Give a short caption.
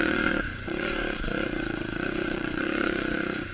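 Dirt bike engine revving up and down under load on a trail ride.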